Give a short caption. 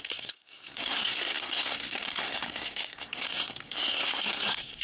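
Lumps of charcoal pouring out of a jute sack onto the ground in a continuous clattering rush, with a glassy clinking. After a brief break, charcoal lumps clink and knock against one another in separate sharp clicks as they are pushed about and spread with metal tongs.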